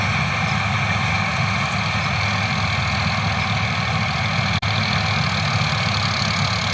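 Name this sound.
combine harvester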